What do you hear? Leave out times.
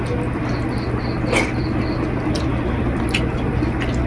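Wet squishing as fingers mash and mix rice with curry gravy on a plate, with small clicks and chewing, over a steady low hum.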